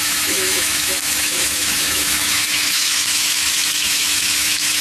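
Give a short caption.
Marinated chicken pieces sizzling as they shallow-fry in hot oil in a non-stick frying pan, a steady crackling hiss.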